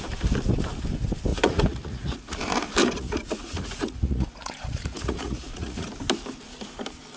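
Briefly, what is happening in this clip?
A wet foam sponge scrubs soapy car-shampoo water over a VAZ 2106's trunk-lining panels, with irregular squelching strokes and trickles of water.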